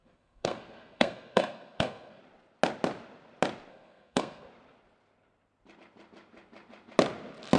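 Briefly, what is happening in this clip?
Fireworks finale.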